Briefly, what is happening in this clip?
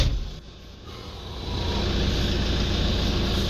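Hyundai Porter II's diesel engine idling steadily, heard from inside the cab.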